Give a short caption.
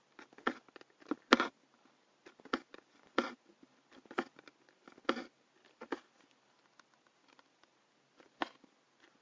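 Hand-embroidery needle and thread being worked through fabric in stem stitch.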